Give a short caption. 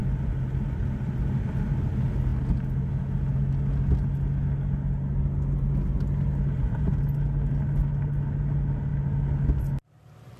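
Inside-the-cab sound of a 2001 Jeep Cherokee's 4.0 straight-six and freshly installed AW4 automatic on a test drive. The engine note rises as it pulls away.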